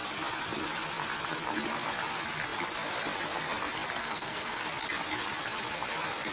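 Hot-water bath on the stove hissing faintly and steadily around a tin can of melting candle wax and oil. A metal fork stirs the wax and clicks against the can now and then, twice in quick succession about four and a half seconds in.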